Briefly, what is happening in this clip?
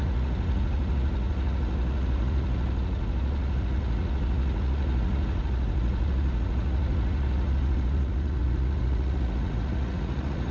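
Single-engine Cessna's piston engine and propeller droning steadily in flight, heard inside the cockpit.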